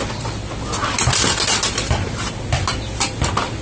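A hand wire cutter-stripper snipping and stripping thin electrical wire: a run of sharp clicks and snaps, bunched together about a second in and then coming one at a time.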